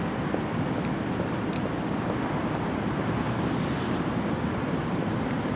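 Steady outdoor rushing noise with no clear single source, with a few faint ticks about a second and one and a half seconds in.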